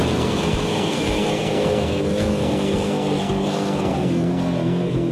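Formula Offroad buggy engine running hard at high, steady revs, easing off slightly near the end as the buggy skims across water.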